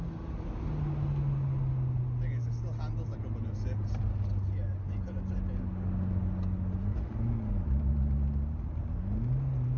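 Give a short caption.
Turbocharged Peugeot 106 GTI engine heard from inside the cabin under hard acceleration. Its pitch climbs and drops sharply several times as it goes through the gears.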